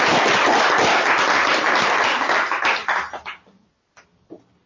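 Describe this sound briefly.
Audience applauding.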